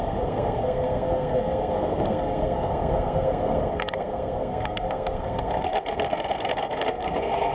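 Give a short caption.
Steady rush of wind and road noise on a bicycle-mounted camera riding fast on pavement, with a constant hum underneath.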